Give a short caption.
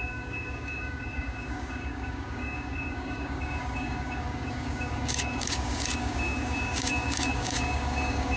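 Approaching Metra commuter train's diesel locomotive, its low rumble growing steadily louder.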